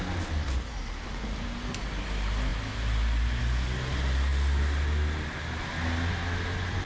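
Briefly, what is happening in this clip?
Street traffic.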